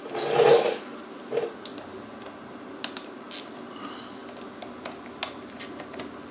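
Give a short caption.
Gloved hands and a T27 Torx driver working the screws out of the plastic choke housing on an Echo PAS-225 power head. Scattered light clicks and handling noise.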